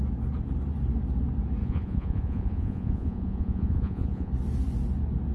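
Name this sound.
rumble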